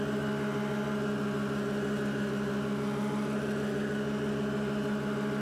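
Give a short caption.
Engine of a front-deck ride-on mower running at a steady speed while mowing grass, an even drone with no change in pitch.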